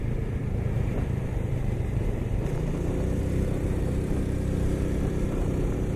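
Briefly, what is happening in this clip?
Yamaha Lagenda 115ZR underbone motorcycle running at a steady cruise, its engine note mixed with wind and road rush.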